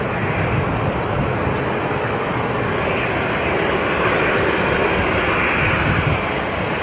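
Four-engine jet airliner on landing approach: a steady rush of distant engine noise that grows slightly louder as the plane nears.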